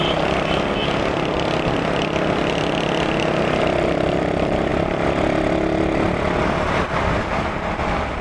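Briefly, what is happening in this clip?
Motorcycle engine running as the bike rides through traffic, with steady road and wind noise.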